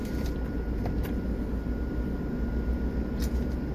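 Steady low rumble of a car cabin with its windows open, with a faint thin steady tone above it. A few faint clicks come through, about a second in and again after three seconds.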